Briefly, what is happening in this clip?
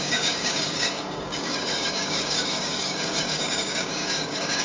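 Wire whisk beating powdered sugar into warm milk in a saucepan for a glaze: a fast, steady scratching of the wires against the pan, broken by a few short pauses.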